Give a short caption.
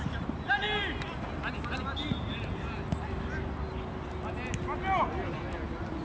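Players shouting to each other during an amateur eight-a-side football match, over a background of crowd chatter and a low steady hum.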